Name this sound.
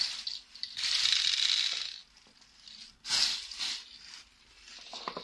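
capsules rattling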